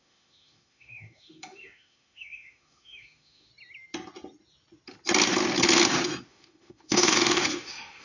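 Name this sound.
impact driver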